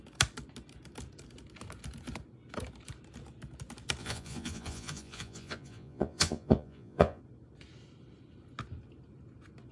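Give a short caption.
Keys tapping on a Chromebook laptop keyboard in irregular clicks, a few of them louder.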